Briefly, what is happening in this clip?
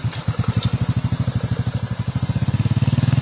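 Steady, high insect chorus from crickets or cicadas.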